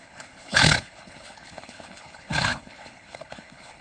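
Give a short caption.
Pack donkey making its way down a steep, dry, stony slope.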